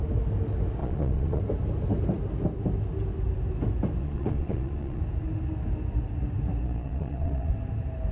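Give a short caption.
Yokohama Municipal Subway Blue Line train running, heard at the gangway between cars.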